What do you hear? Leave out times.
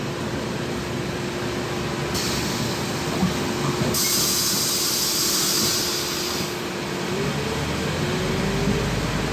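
Interior running noise of a LiAZ 6213.21 articulated city bus on the move: a steady drone with a whine whose pitch rises, falls and rises again as the drivetrain speeds up and shifts.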